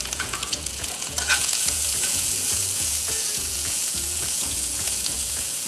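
Shrimp, shiitake mushrooms and garlic sizzling in an oiled frying pan, with short clicks of metal tongs against the pan as the pieces are turned over. The sizzle grows louder about one and a half seconds in.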